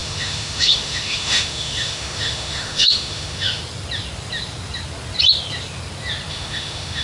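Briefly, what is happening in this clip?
Small birds chirping: many short, high chirps that slide down in pitch, scattered through the whole stretch.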